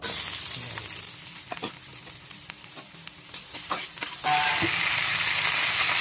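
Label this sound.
frying food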